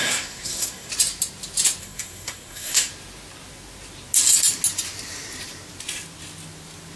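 Steel tape measure being handled and laid along a sword blade: small metallic clicks and scrapes, a sharp click about three seconds in and a quick clatter of clicks about a second later.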